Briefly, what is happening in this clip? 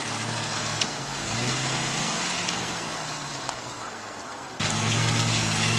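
Jeep Cherokee engine running as the SUV drives slowly across a rough field, its pitch rising and falling several times as the throttle is worked, with tyre noise over dry grass.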